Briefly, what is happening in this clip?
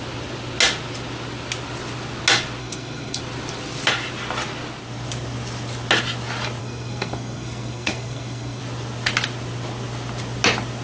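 Metal spatula and plastic fish cake mould knocking and scraping on a plastic cutting board.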